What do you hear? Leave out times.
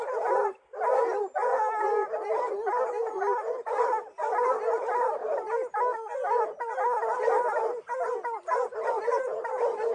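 A pack of hunting hounds baying and howling at a mountain lion treed above them: the treed bark that tells the hunters the cat is up a tree.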